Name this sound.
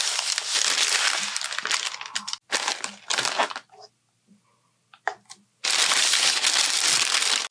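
paper wrapper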